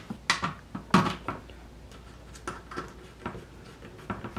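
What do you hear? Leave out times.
Small screws and hard 3D-printed plastic parts being handled and turned in with a screwdriver: scattered light clicks and taps.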